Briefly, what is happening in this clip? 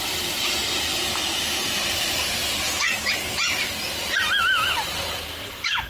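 A steady hiss of background noise.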